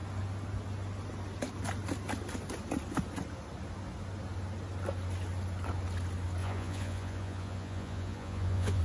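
River water flowing steadily, with a low rumble underneath that grows louder near the end. A run of sharp clicks and knocks comes about one and a half to three seconds in, and a few more come later.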